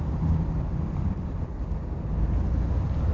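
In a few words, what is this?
wind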